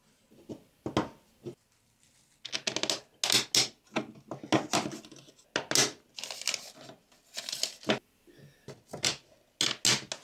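Irregular clicks, clacks and short scrapes of 3D-printed plastic parts being handled and fitted together. They are sparse at first and busier from about two and a half seconds in.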